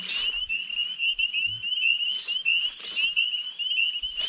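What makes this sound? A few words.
animal chorus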